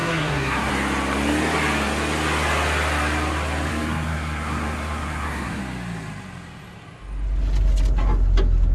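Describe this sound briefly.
A 4x4's engine revving up and down.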